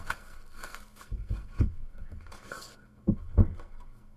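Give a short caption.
Hands handling and opening a black trading-card hobby box on a table: irregular rubbing, scraping and knocks.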